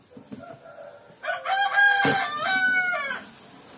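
A rooster crowing once, a single long call of about two seconds starting about one and a half seconds in, with a sharp click near its middle. Faint clicks and scrapes of a blade cutting packing tape on a cardboard box.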